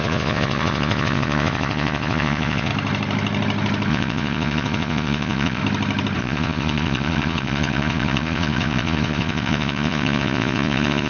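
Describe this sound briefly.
Engine of a 1947 Sudlow 14-foot hydroplane running on its trailer at a steady idle.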